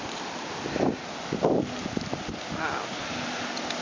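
Wind buffeting the microphone in gusts, about a second in and again shortly after, over a steady rush of floodwater pouring across a paved road.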